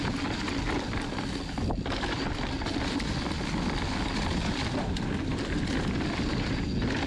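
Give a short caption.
Mountain bike running downhill over a rough dirt trail: wind rushing over the microphone mixed with the steady rumble and rattle of the tyres and bike on the ground.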